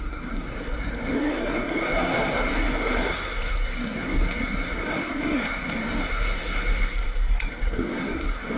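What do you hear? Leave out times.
Off-road dirt bike engine heard from the rider's helmet, revving up and easing off over and over as it is ridden along a rough trail. The bike clatters and knocks over the ground.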